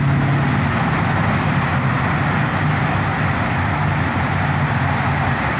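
Steady engine drone with a rushing noise and a low hum that eases after the first second and swells again midway.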